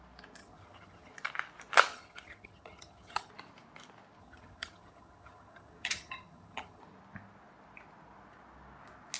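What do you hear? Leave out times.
Pre-cut card pieces of a pull-back toy plane kit being pushed out of their sheet and worked with a small screwdriver.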